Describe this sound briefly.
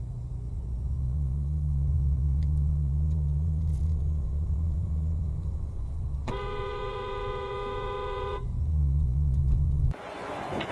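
A car engine hums low and steady inside the cabin.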